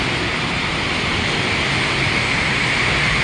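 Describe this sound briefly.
Yellow Line Innovia Monorail 300 train pulling into an elevated station with a faint falling whine.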